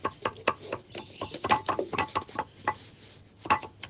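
A utensil knocking and tapping against a container as flower petals and other potion ingredients are mashed: quick knocks, about five a second at first, then sparser and uneven.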